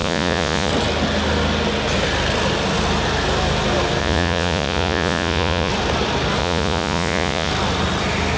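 Steady open-air stadium ambience: an even low rumble and hiss with faint, indistinct voices.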